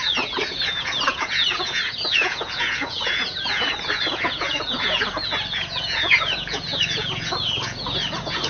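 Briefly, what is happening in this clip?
A flock of chickens calling over one another, a dense chorus of short, high, falling cheeps.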